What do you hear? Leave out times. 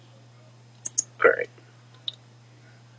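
Computer mouse clicking.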